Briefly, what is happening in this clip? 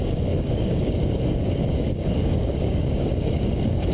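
Harley-Davidson V-twin motorcycle cruising at steady speed: a constant low engine rumble heavily mixed with wind rushing over a bike-mounted camera's microphone.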